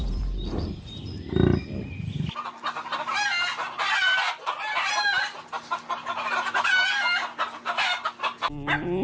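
Chickens clucking and calling in quick, repeated short calls, with a rooster among them, starting about two and a half seconds in. Near the end a dog's rising whine follows briefly.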